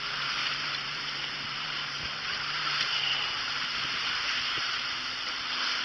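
Small boat moving over open water: a steady rush and splash of water along the hull over a low, steady engine hum, with one sharp click near the end.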